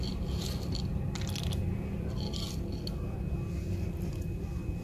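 Peanut pieces being crumbled between fingers and sprinkled into bowls of soup: a few short, faint crackles over a steady low background hum.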